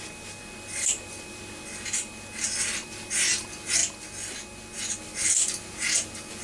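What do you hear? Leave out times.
Scissors snipping hair.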